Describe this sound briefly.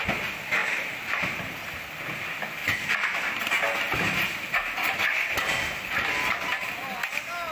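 Several people talking and calling out over a steady rushing of floodwater, with scattered knocks.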